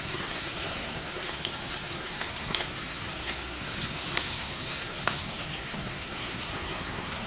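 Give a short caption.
Balls of lentil vada batter deep-frying in hot oil in a steel kadai: a steady sizzling and bubbling with occasional small pops.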